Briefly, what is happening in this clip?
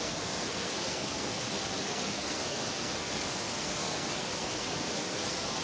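Steady rushing of a 12-metre, two-tier mountain waterfall: falling water crashing onto rock.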